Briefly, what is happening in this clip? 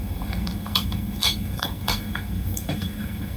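Irregular metal clicks and taps of a North American Arms .22 mini-revolver being handled and seated into its metal belt-buckle holder.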